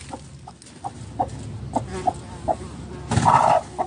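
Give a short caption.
A hen clucking.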